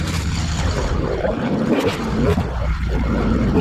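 Small petrol engine of lawn-care equipment running steadily at working speed.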